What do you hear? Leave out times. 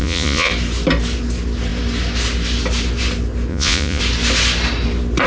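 Fillet knife scraping and slicing in repeated strokes as it separates a brown trout fillet from its skin on a ridged wooden fillet board, with a few sharp taps of the blade on the board.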